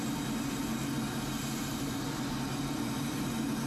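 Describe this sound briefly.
Steady, unchanging drone of an aircraft in flight, heard from inside its cockpit: engine and rushing air, a heavy low rumble with thin steady whining tones above it.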